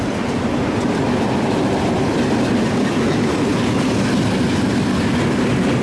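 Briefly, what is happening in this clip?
A train passing on the railway beneath the footbridge.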